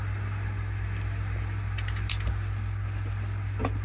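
Steady low hum of room background with a few light clicks and taps, the clearest about two seconds in, as makeup products are handled and set down.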